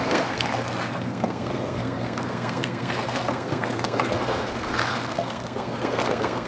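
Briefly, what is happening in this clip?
Bush Caddy R-80 floatplane's Rotax 912 flat-four engine and three-blade propeller giving a steady drone as the plane flies past.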